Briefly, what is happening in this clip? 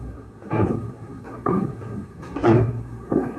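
The wooden drive machinery of a working Dutch grain windmill turning.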